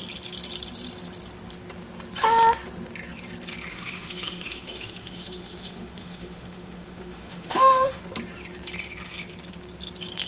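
Water running from the push-button spigot of a large plastic water jug into a measuring cup, a steady trickle. Two brief, louder pitched sounds come about five seconds apart.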